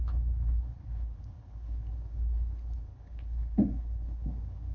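Light clicks and taps of metal hardware as a hood latch is fitted to the front end of a 1976 Chevy C10, with one sharp knock nearly four seconds in, over a low steady rumble.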